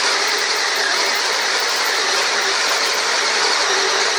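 Handheld power drill running steadily under load as its bit cuts into a steel hinge strap.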